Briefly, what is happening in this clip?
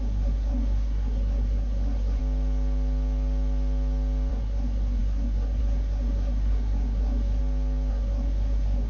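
Steady low electrical mains hum with a ladder of higher overtones, unchanging; no other sound stands out over it.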